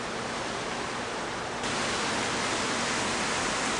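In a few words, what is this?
background noise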